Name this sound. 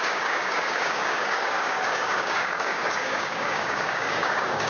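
applause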